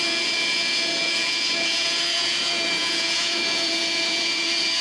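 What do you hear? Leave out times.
Shop vacuum running with a steady whine, its hose nozzle sucking up cast iron chips.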